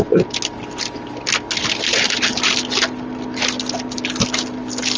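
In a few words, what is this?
plastic bag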